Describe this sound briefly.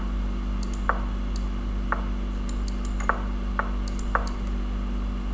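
Online chess board's move sounds.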